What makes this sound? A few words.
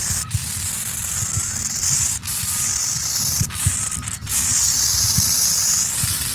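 spray can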